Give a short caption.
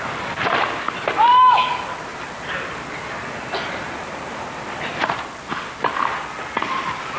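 Tennis rally on a grass court.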